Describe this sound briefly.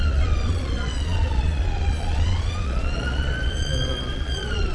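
Emergency vehicle siren sounding a slow wail.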